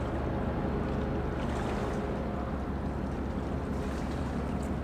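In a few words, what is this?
ship engine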